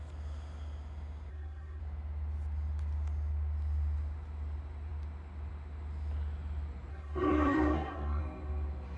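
Low rumble of an approaching train, growing louder, then the train's multi-note horn sounding about three quarters of the way in: one strong blast followed by shorter, weaker ones, typical of a train sounding for a grade crossing.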